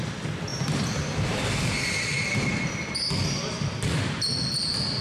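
Basketball being dribbled on an indoor court during live play, with players' voices and short, high squeaks.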